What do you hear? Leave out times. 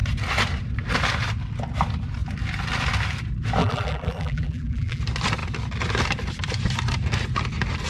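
Irregular crinkling and scraping of hands handling a new disc brake pad and tools, a string of short noisy rustles, over a steady low hum.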